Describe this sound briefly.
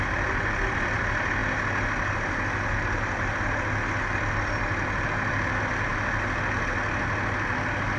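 Fire engines' diesel engines idling steadily with a constant mechanical drone and hum.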